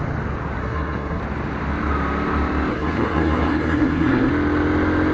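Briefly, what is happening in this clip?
Small motorcycle engine heard from the rider's helmet, pulling away and accelerating along the road.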